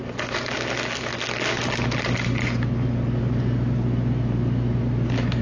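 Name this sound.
plastic packaging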